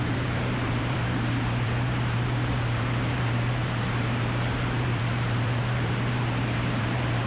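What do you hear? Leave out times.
Piper Turbo Saratoga in flight: its turbocharged six-cylinder engine and propeller make a steady, loud low drone over a constant rush of air noise.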